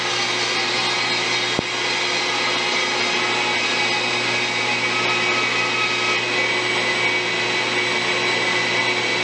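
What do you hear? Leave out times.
King bandsaw running together with the vacuum on its dust-collection hose: a steady whining drone that barely changes.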